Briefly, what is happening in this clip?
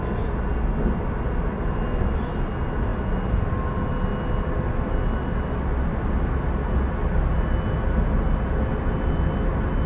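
JR Central 373 series electric train running, heard inside the motor car KuMoHa 373-13: a steady rumble of wheels on rail with a faint whine that rises slowly in pitch.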